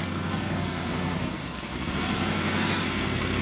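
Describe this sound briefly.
Off-road vehicle engines, a Jeep Wrangler's and a lifted mud truck's, running and revving over rough ground. The pitch climbs and drops several times.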